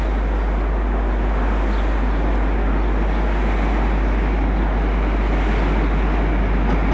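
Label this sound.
freight train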